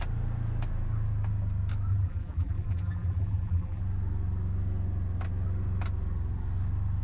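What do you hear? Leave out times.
Polaris Ranger 1000 side-by-side's twin-cylinder engine running as the vehicle creeps along, heard from the driver's seat in the cab.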